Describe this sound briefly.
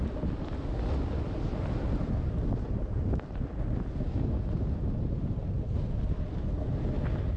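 Wind rushing over the microphone of a skier's action camera during a downhill run, mixed with the hiss of skis sliding on snow.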